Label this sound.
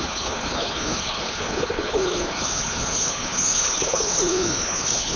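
pigeon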